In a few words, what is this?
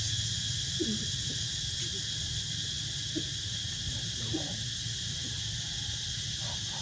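insects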